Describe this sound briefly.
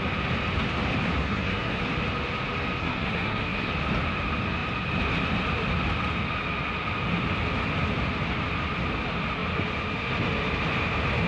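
Inside a bus travelling through a road tunnel: a steady drone of engine and tyre noise with a constant high whine running through it.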